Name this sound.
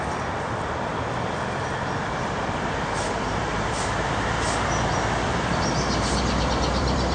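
road traffic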